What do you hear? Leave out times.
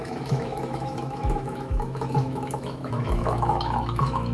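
Water poured in a steady stream from an espresso machine's drip tray into a tall drinking glass, splashing, with a note that rises as the glass fills.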